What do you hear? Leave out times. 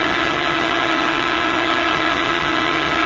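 Hirobo Sceadu EVO .30 RC helicopter's two-stroke glow (nitro) engine and rotors running at a steady high, buzzing pitch, heard right up close from the airframe and very loud.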